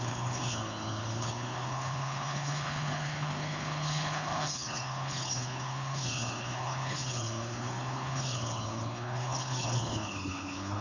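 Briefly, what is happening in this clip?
Engine-powered brush cutter running hard while cutting grass.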